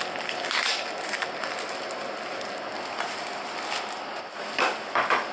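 Clear plastic bag crinkling and rustling as hands pull it off new chair parts, with a few sharper crackles, the loudest about four and a half seconds in.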